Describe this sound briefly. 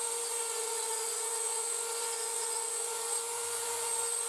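Abrasive cloth strip pulled back and forth around a steel ferrule held in a vise, a quick rhythmic rasping.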